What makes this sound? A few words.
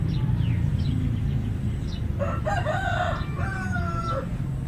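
rooster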